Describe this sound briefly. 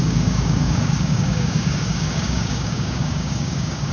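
Steady low rumble of outdoor background noise.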